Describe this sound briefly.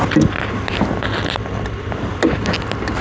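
Jumper cables and their clamps being handled at the battery: an irregular scatter of clicks and knocks.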